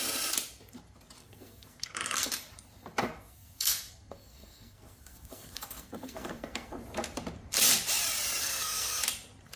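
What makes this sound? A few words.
power driver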